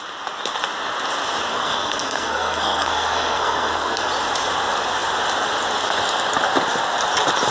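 A steady hiss like rain on forest foliage, with scattered clicks and light rattles that grow more frequent in the second half as mountain bikes descend the dirt trail towards the microphone.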